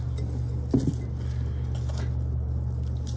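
A glass mason jar is set down with a single sharp clink about a second in, followed by a few faint knocks of a plastic tub being handled, over a steady low hum.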